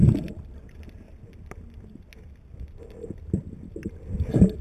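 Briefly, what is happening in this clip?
Muffled water sloshing heard through a GoPro HERO 2's waterproof housing just under the sea surface, rising into louder surges of water noise several times at irregular intervals.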